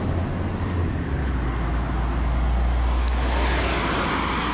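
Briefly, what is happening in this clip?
Road traffic: cars passing one after another, the rumble swelling and fading several times.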